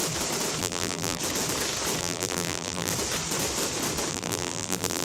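Fireworks display: aerial shells bursting in a dense, continuous barrage, loud and without a break.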